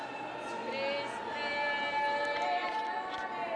Terminal de autobuses, Oruro, Bolivia.
Canticos con los horarios y destinos de los autobuses de linea.